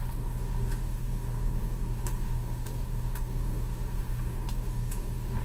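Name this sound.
computer mouse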